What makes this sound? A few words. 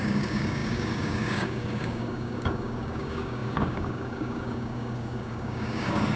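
drill press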